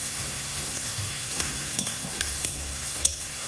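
Diced poultry breast and sliced green olives sizzling in a nonstick frying pan while a spoon stirs them, with a dozen or so sharp clicks of the spoon against the pan, more of them in the second half.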